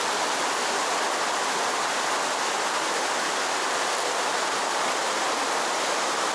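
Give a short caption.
Mountain stream rushing steadily over rocks and riffles, the water running high after heavy rain.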